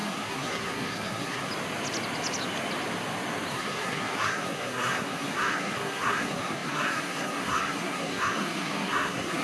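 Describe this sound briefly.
Steady outdoor background noise with faint, high bird chirps.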